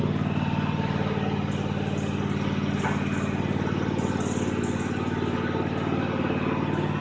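Toro TimeCutter SS5000 zero-turn riding mower's engine running steadily after its rebuild.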